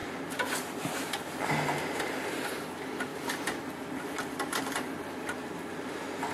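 Screwdriver turning mounting screws into a hard drive's metal caddy: faint, irregular small clicks and ticks.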